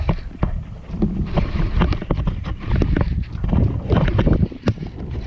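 Wind rumbling on the microphone, with scattered clicks and knocks from hands working a baitcasting rod and reel.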